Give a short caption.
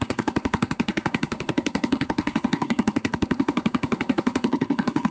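A small engine running steadily, giving a fast, even chugging pulse.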